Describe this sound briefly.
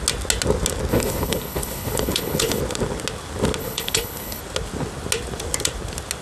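Wood fire crackling in a homemade ammo-box wood stove.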